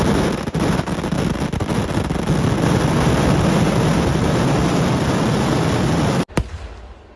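Massive fireworks barrage: a dense, unbroken din of explosions, heaviest in the low end, that cuts off abruptly near the end, followed by a single sharp bang and quieter scattered cracks.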